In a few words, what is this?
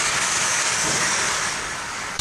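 pistol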